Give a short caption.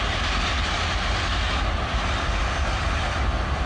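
Steady distant drone of an approaching TEP70BS diesel passenger locomotive, still far off, over a low, uneven rumble.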